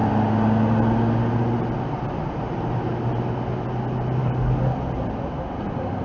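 C5 Corvette's V8 engine droning steadily at highway cruising speed, mixed with tyre and road noise, heard from inside the cabin.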